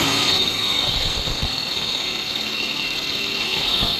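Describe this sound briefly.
Corded Total hand drill, clamped in a drill stand, running and boring into a square steel tube.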